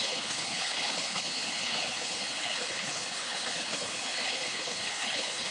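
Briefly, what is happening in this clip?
Long container freight train passing over jointed rail.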